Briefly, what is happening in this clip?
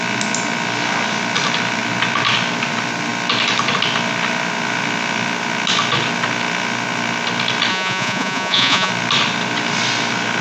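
Computer keyboard keys tapped in short, scattered clusters of clicks while dates are typed into a form, over a faint steady background hum.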